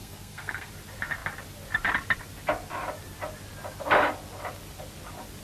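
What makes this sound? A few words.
mower fittings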